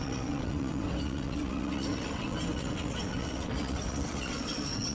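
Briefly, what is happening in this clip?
Diesel engine of a 1979 International-Dresser TD8G crawler dozer running steadily under load, its pitch and level shifting as it works.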